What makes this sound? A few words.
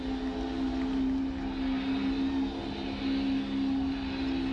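truck engine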